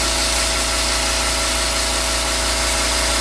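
Air-powered die grinder running steadily at a constant pitch, its grinding stone spinning inside a mini lathe's three-jaw chuck to grind the jaw faces true as the chuck is turned by hand.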